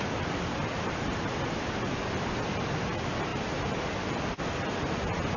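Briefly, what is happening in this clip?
Steady, even outdoor hiss with no pitch to it.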